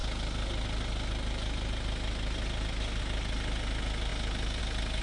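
Engine of a light truck idling steadily with a low rumble.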